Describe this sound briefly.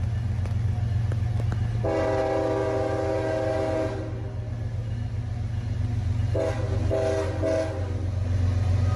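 CSX freight train's lead diesel locomotive sounding its air horn of several notes for a grade crossing.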